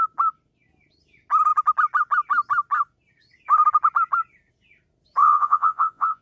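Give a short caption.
Zebra dove (perkutut) cooing.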